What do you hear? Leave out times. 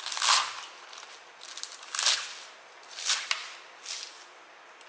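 A kitchen knife chopping leafy cabbage on a plastic cutting board.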